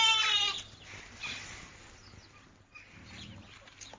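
A single loud chicken squawk about a second long, its pitch rising and then falling, right at the start; softer and quieter after it.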